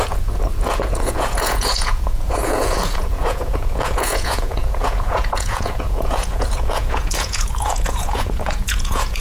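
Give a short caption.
Close-miked eating: crunching and chewing of raw greens (shredded water spinach, bean sprouts, lettuce) and rice vermicelli, many small crisp crackles and wet mouth clicks in quick succession.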